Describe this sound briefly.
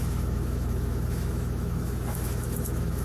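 Handling a stack of woven tapestries.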